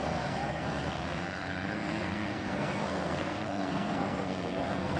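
Motocross bike engines revving hard around the track, their pitch rising and falling as the riders work the throttle and shift gears.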